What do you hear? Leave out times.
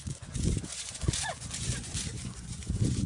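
Horse's hoofbeats on a stubble field as it is ridden off at a canter, under an irregular low rumble with scattered sharp thumps.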